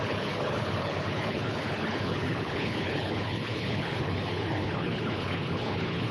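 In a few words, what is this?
freight train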